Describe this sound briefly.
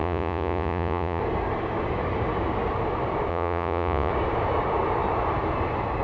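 Indian Railways passenger coaches rolling past at speed.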